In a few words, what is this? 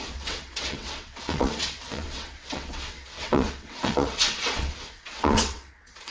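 footsteps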